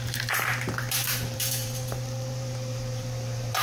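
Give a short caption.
Plastic push-pin clips being pried out from under a Kia Mohave's front bumper: a scatter of short, sharp plastic clicks and snaps over a steady low hum.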